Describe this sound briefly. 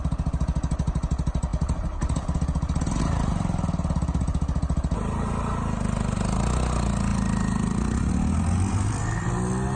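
Honda Monkey's single-cylinder engine idling through its stock exhaust.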